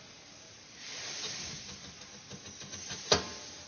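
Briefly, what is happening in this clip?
Rear brake drum being worked by hand onto the wheel hub over the brake shoes: scraping and light metal knocks.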